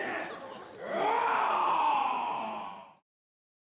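A drawn-out human vocal cry, a wail that rises and then falls in pitch for about two seconds and fades away about three seconds in, after a shorter voiced sound at the start.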